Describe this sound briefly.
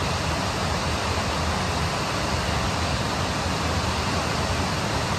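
Steady, even hiss with no separate events in it.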